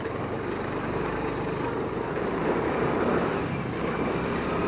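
Motorcycle engine and exhaust running steadily as the bike rides slowly along.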